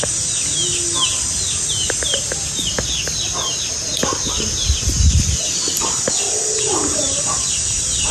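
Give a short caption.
Chickens clucking now and then over a steady high insect hiss.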